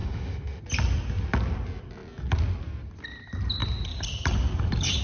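A basketball dribbled on a hardwood gym floor, bouncing unevenly about once a second. A few short sneaker squeaks come in a little past halfway.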